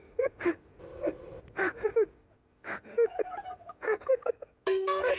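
Short, indistinct vocal sounds from people: brief exclamations and breathy sounds with gaps between them. A steady tone joins them for about the last second.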